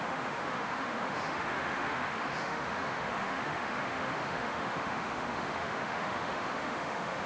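Steady outdoor background noise, an even hiss and low rumble with no build-up, with a few faint, short bird chirps over it.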